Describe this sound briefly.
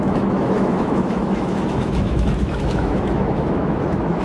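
Steady rushing noise of a shallow river flowing over stones, with a low rumble of wind on the microphone.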